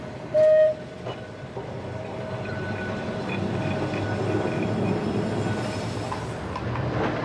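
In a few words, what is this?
tram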